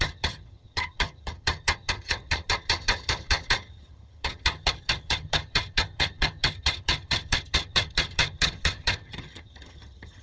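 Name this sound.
hammer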